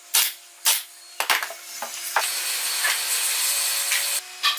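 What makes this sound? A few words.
nail gun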